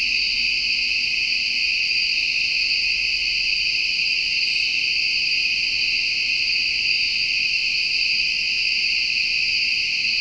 Soundscapes > Nature
Wooded Yard Crickets at Night in Autumn
Stereo field recording of a secluded, wooded back yard at night with prominent crickets. Recorded in Milford, Massachusetts on a Sound Devices 833 with an Audio Technica BP 4025 (XY Stereo).
Night, Forest, Crickets, Massachusetts, Autumn, Woods, Stereo, Bugs, Fall